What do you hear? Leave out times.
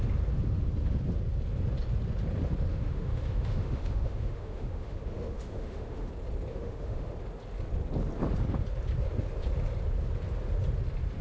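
Bicycle ridden steadily, with wind buffeting the handlebar-mounted microphone and tyre rumble, and a few short knocks and rattles along the way.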